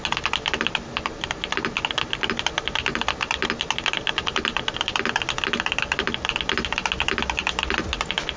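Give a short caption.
Continuous fast typing on a mechanical keyboard fitted with hand-lubed Duhuk Lumia Matcha V4 Pro linear switches, a steady stream of thocky keystrokes.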